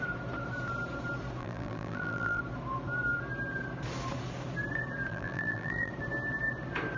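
A man whistling a tune: single clear notes that step up and down in pitch, over a steady low hum. There is a brief rushing noise about four seconds in and a knock near the end.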